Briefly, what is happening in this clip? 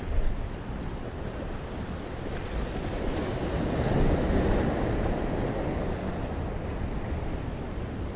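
Surf washing against the boulders of a rock jetty, with wind buffeting the microphone.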